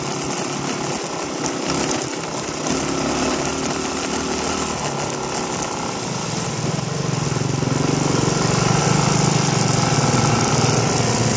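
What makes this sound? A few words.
dirt bike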